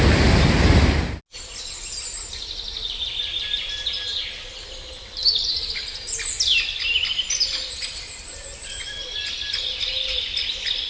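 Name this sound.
birds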